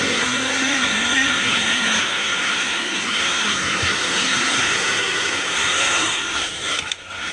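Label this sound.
dirt bike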